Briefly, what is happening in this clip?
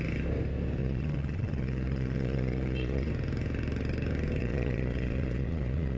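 Motorcycle engine running as it is ridden, its pitch rising and falling with speed.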